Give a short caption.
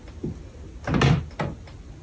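Silver curb chain of heavy-gauge wire clinking and grating as it is twisted by hand in a bench vise with locking pliers. The sound is irregular metal clicks and rattles, with longer scraping stretches at a few points.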